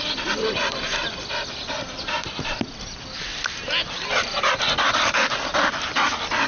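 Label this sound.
dog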